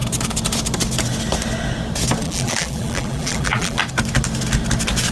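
Cardstock and paper being handled and pressed flat by hand on a craft mat: rustling and light clicks, with a sharper tap about two and a half seconds in and a few more soon after. A steady low hum runs underneath.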